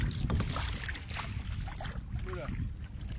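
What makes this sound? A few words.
wind noise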